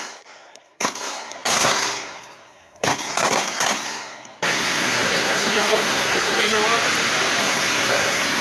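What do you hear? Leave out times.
Pistol shots on an outdoor firing range.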